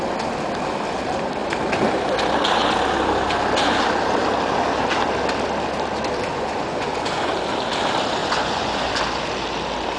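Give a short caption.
Cars driving over wet cobblestones and tram rails, the tyre noise swelling and fading several times as vehicles pass, with a few brief light knocks.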